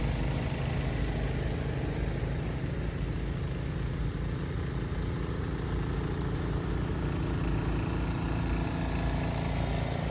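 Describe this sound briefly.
Garden tractor engine running steadily.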